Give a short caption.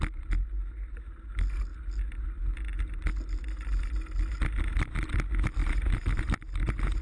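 Mountain bike riding a rough dirt trail, heard through a handlebar-mounted camera: wind buffets the microphone as a steady loud rumble, and the bike's jolts over the ground come through as constant knocks and rattles.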